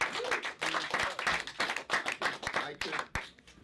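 Small group applauding, dense hand clapping that dies away about three seconds in.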